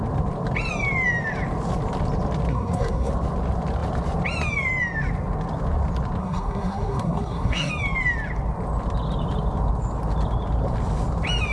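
Common buzzard calling four times, a drawn-out call that slides down in pitch, repeated about every three to four seconds over a steady low rumble.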